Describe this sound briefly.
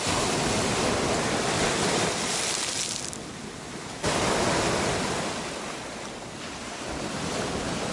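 Small sea waves breaking and washing up over a flat rocky shore.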